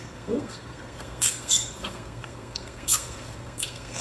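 Close-up eating sounds: a string of short, sharp clicks and crackles from boiled seafood shell being picked apart by hand, with wet mouth smacks while chewing. One of them, about two seconds in, is briefly squeaky.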